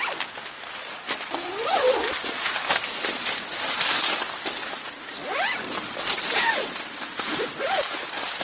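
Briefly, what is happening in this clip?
Tent door zippers being run open in a series of short pulls with brief pauses between them, mixed with the rustle of nylon tent fabric as the door and mesh panels are handled.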